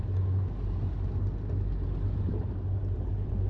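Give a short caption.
Outboard motor of a small fishing boat running steadily at trolling speed: an even low drone with a rush of wind and water noise over it.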